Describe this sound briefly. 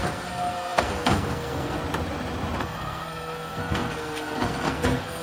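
McNeilus automated side-loader garbage truck working a curbside pickup: scattered knocks as it pulls up.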